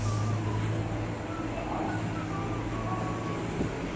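Rail station background: a steady low hum over a wash of noise, with a faint, wavering higher whine and a brief hiss just after the start.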